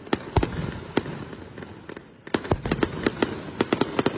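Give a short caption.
Aerial fireworks display: a steady run of shell bursts, each bang trailing into a low rumble, with dense fast crackling between them.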